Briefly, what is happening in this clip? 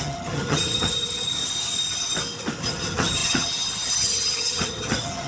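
Container freight wagons rolling past close by, wheels clattering over the rail joints.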